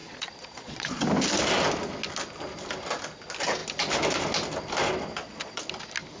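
Kitten scrabbling up a cloth curtain and a bamboo blind: irregular bursts of rustling and claw scratching, the loudest about one and a half seconds in, with scattered clicks and rattles from the blind's slats. A short high call falling in pitch opens it.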